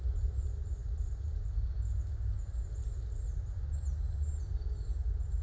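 Autumn forest ambience: a steady low rumble carries on throughout, under very high, thin bird calls. The calls are short notes repeated over and over, many of them sliding downward in pitch.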